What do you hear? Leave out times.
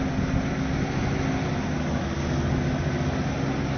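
Combine harvester's diesel engine running steadily at an even pitch.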